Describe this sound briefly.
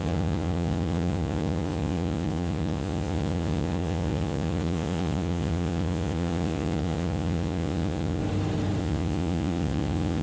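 Single-engine propeller airplane's piston engine and propeller running at takeoff power, a loud steady drone heard from inside the cockpit.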